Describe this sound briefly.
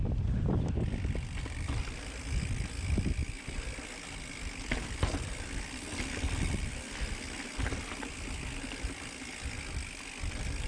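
Mountain bike riding over a dirt singletrack.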